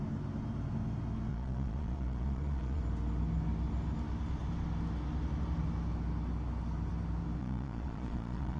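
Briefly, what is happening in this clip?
City bus driving along the road, heard from inside the passenger cabin: a steady low rumble of engine and tyres.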